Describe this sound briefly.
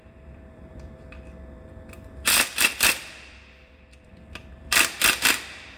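Sump pan bolts being tightened with controlled taps of a tool.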